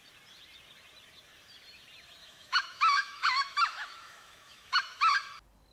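A bird, a fowl-type bird, calling loudly in two bursts of short squawks, over faint chirping in the background. The sound cuts off abruptly near the end.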